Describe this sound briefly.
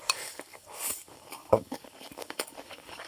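Close-miked eating sounds.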